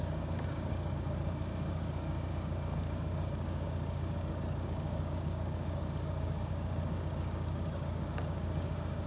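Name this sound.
engine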